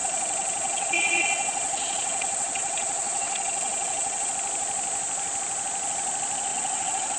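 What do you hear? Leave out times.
A steady chorus of insects: a high hiss together with a lower, fast-pulsing trill that holds nearly one pitch and creeps slightly higher.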